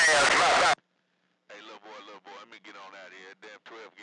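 Speech only. A very loud voice breaks off about a second in. After a brief silence a quieter, thinner-sounding voice comes in over a steady low hum, as two-way radio talk.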